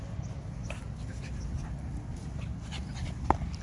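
A pug making dog sounds while running loose on grass, with one short sharp sound about three and a half seconds in.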